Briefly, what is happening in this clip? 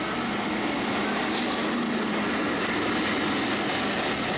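A freight train hauled by an EF65 electric locomotive passing through a station without stopping: a loud, steady rumble of the wagons' wheels on the rails as the train goes by.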